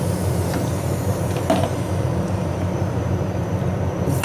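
Hot oil in a frying pan bubbling with a faint steady hiss over a low hum, with a light click about two seconds in and a short loud metal clatter near the end.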